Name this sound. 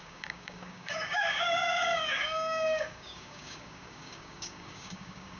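bird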